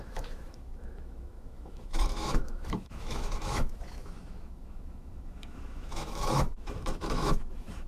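Wood chisel paring and scraping inside drilled holes in a wooden bass guitar body wing: several short scraping strokes at irregular intervals as the ridges between the weight-relief holes are flattened off.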